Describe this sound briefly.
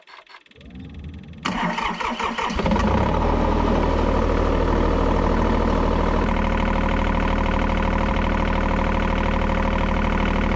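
John Deere 35G excavator's diesel engine being started.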